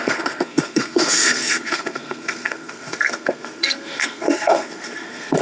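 Light handling sounds: scattered small taps and clicks of a plastic measuring cup and a cardboard baking soda box, with a quick flurry of clicks and rustling near the end as baking soda is shaken from the box.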